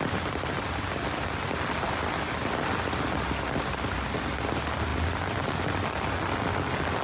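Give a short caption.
Steady rain falling, with many separate drops ticking sharply close by over the even hiss of the downpour.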